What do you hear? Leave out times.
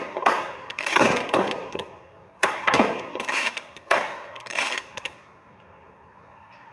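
Multi-shot consumer fireworks cake firing: shot after shot of sharp bangs, each fading away quickly.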